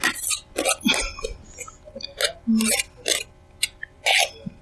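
Metal spatula scraping and pressing whipped cream against the inside of a stainless steel cake ring: a series of short, soft scrapes and taps, about half a dozen, with gaps between.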